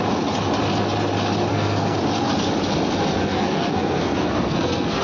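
Diesel tractor engine running steadily under way, heard from the driver's seat: a steady low drone under a dense rush of road noise.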